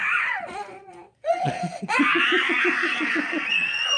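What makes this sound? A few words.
child laughter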